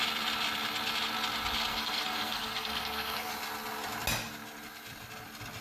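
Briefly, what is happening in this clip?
Small electric motor and gear train of a battery-powered toy rotisserie spit, running on two C cells and turning steadily.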